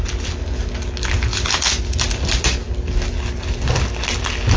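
Gift packaging being handled and crinkled, in short irregular crackles and rustles that come in clusters about two seconds in and again near the end.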